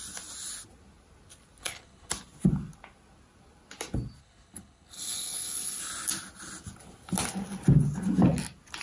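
Hands handling a white Amazon Echo Show 5 smart display, turning it over and setting it on a wooden table: two stretches of hissing rustle and scattered knocks and taps, the loudest knocks near the end.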